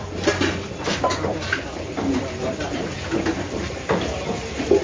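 Kitchen clatter: pots, bowls and utensils knocked against a table in several sharp knocks, under indistinct background talk of men. A steady low hum runs under the first two seconds.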